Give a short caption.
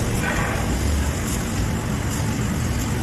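CNC laser cutting machine cutting a stainless steel sheet.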